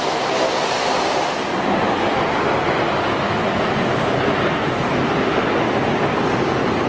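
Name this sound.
airliner engine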